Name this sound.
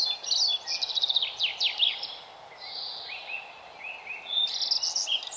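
bird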